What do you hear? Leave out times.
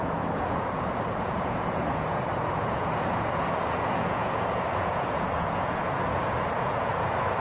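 Steady, dense night chorus of calling frogs and insects.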